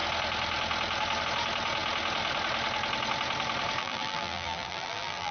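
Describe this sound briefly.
Belarus 510 tractor's four-cylinder diesel engine running steadily at raised revs, driving the hydraulics that tip the loaded trolley's bed.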